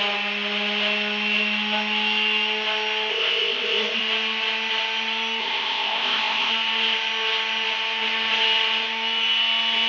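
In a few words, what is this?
palm sander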